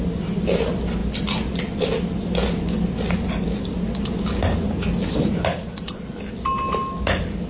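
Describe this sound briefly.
Metal spoon and fork clinking and scraping against a ceramic plate in irregular clicks during eating, over a steady low hum.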